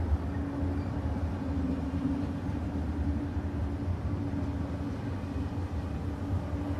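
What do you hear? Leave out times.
TGV Atlantique high-speed train rolling past at low speed.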